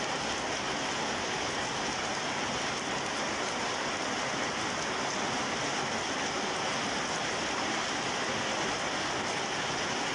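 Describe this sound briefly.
Rain falling steadily on wet brick paving and garden plants, an even patter with no break.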